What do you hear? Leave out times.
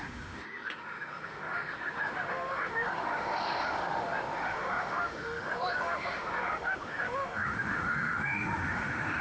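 Many waterfowl calling at once, a dense continuous chorus of overlapping calls.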